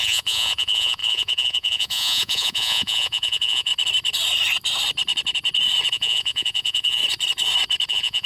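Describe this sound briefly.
White-throated kingfisher nestlings begging in the nest burrow: a steady, high, rapidly pulsed buzz runs throughout.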